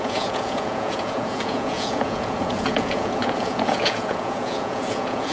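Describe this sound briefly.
Steady hiss with a few sharp clicks as a sewer inspection camera's push cable is fed down the drain line.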